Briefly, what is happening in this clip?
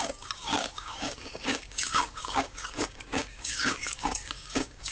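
Carbonated ice being bitten and chewed close to a small clip-on microphone: a dense, continuous run of sharp crunches and crackles, bite after bite.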